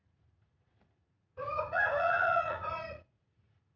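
A rooster crowing once, a single call of under two seconds that starts about halfway through.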